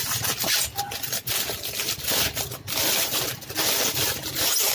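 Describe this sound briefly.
Clear plastic sleeve and bubble wrap crinkling and rustling in uneven crackles as a diary is pulled out of its plastic wrapping by hand.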